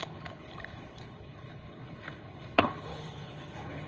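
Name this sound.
crumbling cement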